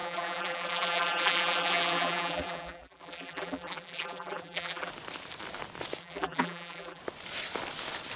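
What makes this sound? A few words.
footsteps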